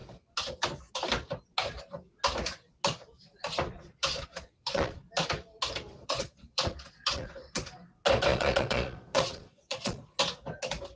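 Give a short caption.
Hand masher mashing boiled sweet potatoes with butter in a saucepan.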